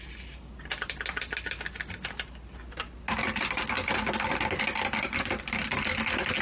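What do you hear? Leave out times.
Ice cubes rattling and clinking against a glass as an iced drink is stirred quickly.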